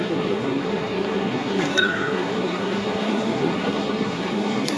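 Tractor engine idling steadily, with two short metallic clinks, about two seconds in and near the end, from the hitch pin being pulled out of the trailer hitch.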